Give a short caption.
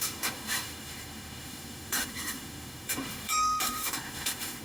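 Horumon cooking in a pan. Metal utensils clink and scrape irregularly against the pan as the pieces are stirred, over a steady sizzle.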